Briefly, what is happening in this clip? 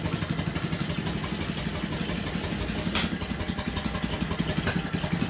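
Kohler K301 single-cylinder cast-iron engine idling steadily, running with its fuel pump left off.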